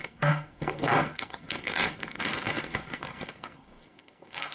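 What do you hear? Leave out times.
Plastic packaging crinkling and tearing as it is handled and opened, in irregular bursts with a few sharper cracks.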